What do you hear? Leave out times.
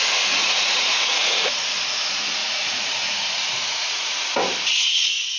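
Steady hiss of air-powered spraying.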